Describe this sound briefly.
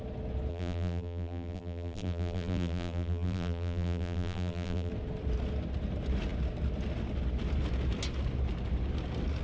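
A lifted 1992 Toyota 4Runner driving slowly over a dirt trail, heard from inside the cab: a steady low rumble of engine and tyres on dirt, with the engine note rising and falling. Occasional knocks and rattles come as the truck goes over bumps.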